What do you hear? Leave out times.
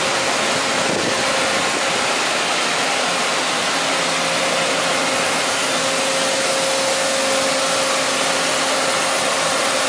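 Steady hiss and whir of a Cincinnati MAG U5-1500 CNC travelling-gantry milling machine running, with a steady mid-pitched whine over it, as the machine is set to drill.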